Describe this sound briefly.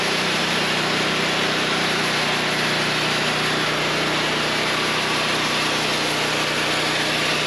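Wood-Mizer LT40 portable band sawmill running steadily, its engine under load as the band blade saws boards off a Douglas fir cant.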